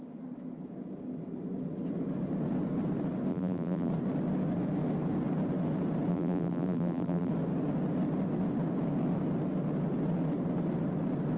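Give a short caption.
Jet airliner engines spooling up to takeoff thrust, heard from inside the cabin.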